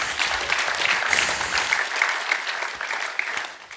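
Congregation applauding, the clapping dying away over the last second or two.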